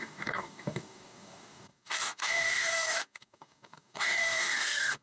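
A few sharp clicks as a plastic saw blade guard is fitted against the saw body, then a cordless drill-driver spinning in two runs of about a second each, driving a screw into the guard; the pitch of the second run sags near its end.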